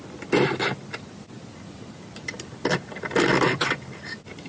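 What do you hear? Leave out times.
Small metal parts of a model Stirling engine being handled and fitted with tweezers: irregular light clicks, taps and scrapes of metal on metal, coming in scattered clusters.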